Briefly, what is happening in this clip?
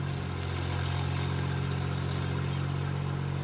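Stick (shielded metal arc) welding.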